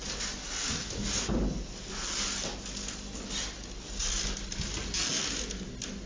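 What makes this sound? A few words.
thump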